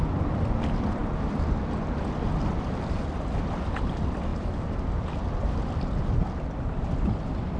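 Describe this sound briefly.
Wind blowing across the microphone, a steady low rush, over choppy open water.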